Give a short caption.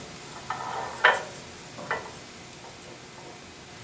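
Metal bandsaw guide parts being handled and fitted onto the guide post.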